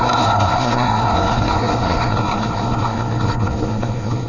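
Unbalanced Batman fidget spinner spinning down on a wooden chair seat: a faint steady whir with light rattling that fades and stops shortly before the end.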